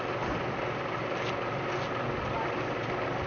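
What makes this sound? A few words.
engine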